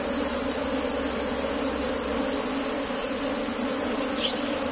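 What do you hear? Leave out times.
A colony of honey bees humming steadily over an opened box hive, with a constant high-pitched insect whine behind the hum and a few faint clicks.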